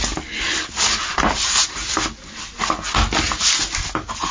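Hands kneading soft, buttery yeast dough in a plastic tub: irregular squelches and pats, with a few sharper slaps of the dough against the tub.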